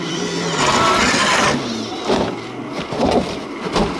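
Brushless sensored electric motor of an RC4WD Gelande Defender 90 scale crawler whining at low speed, its pitch stepping down as the truck climbs. A few sharp knocks come about halfway in and near the end.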